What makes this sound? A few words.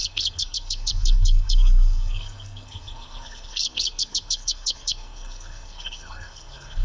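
clicking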